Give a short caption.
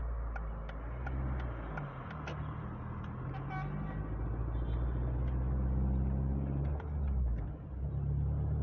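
Car engine heard from inside the cabin while driving.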